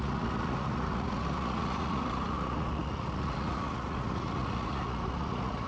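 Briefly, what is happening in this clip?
Motorcycle engine running at low speed in slow, congested traffic, with the noise of surrounding cars and motorbikes.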